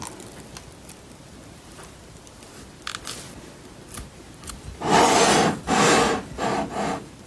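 Wet hands gripping and pulling sticky sourdough dough in a glass bowl: several short sticky rubbing and tearing noises starting about four and a half seconds in, with another cluster near the end.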